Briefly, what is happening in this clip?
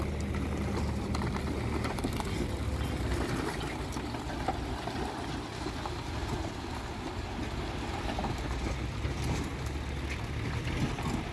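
Farm tractor diesel engines running while hydraulic tipping trolleys are raised to dump rocky soil.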